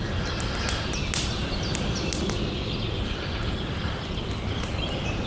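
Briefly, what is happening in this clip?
Dead silence for a moment.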